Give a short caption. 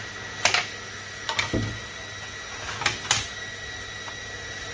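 Cut template pieces of thin board being lifted out of a laser cutter's honeycomb bed.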